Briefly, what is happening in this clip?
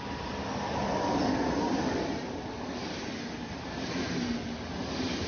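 A double-deck passenger train approaching and running through at speed.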